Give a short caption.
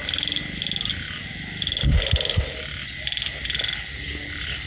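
Frogs calling in a night chorus after rain: many short, rapidly pulsed calls repeating over a steady high-pitched background.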